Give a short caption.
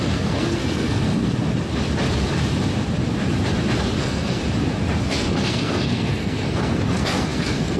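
Passenger train running at speed, heard from a coach window: steady rumble and wind with the clickety-clack of wheels over rail joints.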